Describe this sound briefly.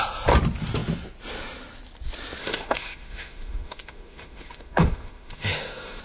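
Split pieces of seasoned red oak firewood knocking together as they are handled and tossed onto a load.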